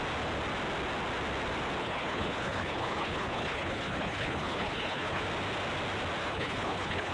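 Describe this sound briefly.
Loud, steady rush of air and propeller noise from a radio-controlled RV-4 model in flight, picked up by a small camera mounted on the model's wing. The sound is overloaded and does not change.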